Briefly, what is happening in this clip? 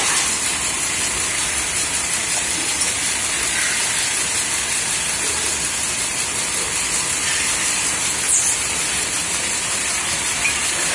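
Belt-driven metal-spinning lathes running steadily as aluminium pots are spun and shaped, with the tools scraping on the spinning metal. This makes a continuous loud mechanical noise with a hissing edge and an occasional brief knock.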